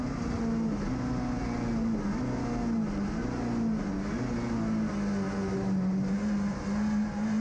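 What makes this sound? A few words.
rally car engine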